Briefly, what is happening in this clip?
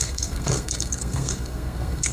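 A person chewing and biting fried rice and sides, with many small crackly mouth sounds, and a metal spoon and fork scraping and clinking on a ceramic plate between mouthfuls.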